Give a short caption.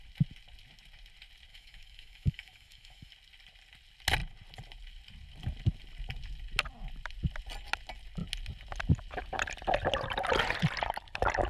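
Underwater ambience picked up by a camera in its housing: a low muffled rumble and hiss with scattered sharp clicks and knocks.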